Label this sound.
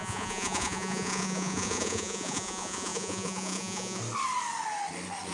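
bus turbo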